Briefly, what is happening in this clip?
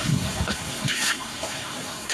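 Beef, bitter gourd and basil sizzling in a metal wok while a metal spatula stirs and tosses them, with a few sharp clinks and scrapes of the spatula against the pan.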